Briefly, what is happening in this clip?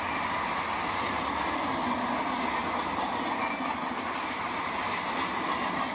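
Passenger trains running past at speed, with a steady rumble and clatter of wheels on rail.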